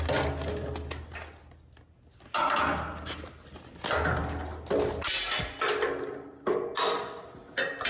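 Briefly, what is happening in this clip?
Small metal hardware and tools handled on a transmission: scattered clinks, clicks and light rattles.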